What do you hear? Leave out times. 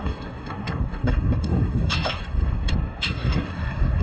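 Steel axle shaft and pry bar clinking against the wheel's planetary hub as the shaft's splines are worked into the gears, in scattered sharp metallic clicks and taps over a steady low rumble.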